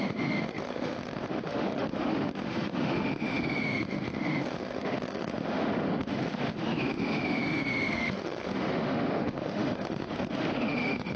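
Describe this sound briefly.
Aerial fireworks display going off continuously: a dense crackle and popping of bursting shells and rising rockets.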